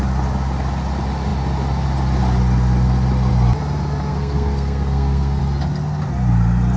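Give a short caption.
Diesel engine of a Caterpillar E200B hydraulic excavator running under load while it digs itself out of deep mud.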